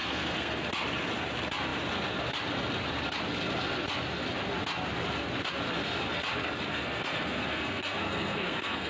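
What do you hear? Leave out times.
Paper bag making machine running.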